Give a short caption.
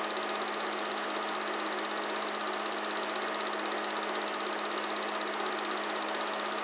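Home-movie film projector running: a steady motor hum with an even mechanical whir and hiss.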